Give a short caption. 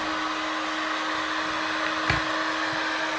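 Handheld heat gun blowing steadily with a constant hum while it heats tinted film on a car window.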